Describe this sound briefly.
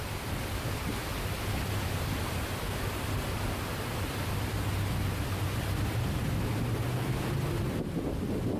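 Strong wind buffeting the microphone: a loud, steady low rumble under a hiss, over wind-driven choppy water.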